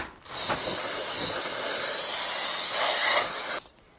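Aerosol spray can hissing steadily as a cleaner is sprayed onto a cast metal excavator swing-device housing, for about three seconds, then cutting off suddenly.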